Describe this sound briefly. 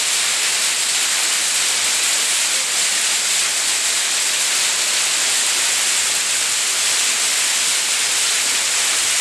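Heavy rain mixed with hail pouring down onto a concrete yard and corrugated tin roofs: a dense, steady hiss and patter with no let-up.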